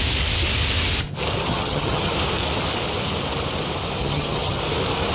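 Heavy rain falling, a steady hiss that dips briefly about a second in.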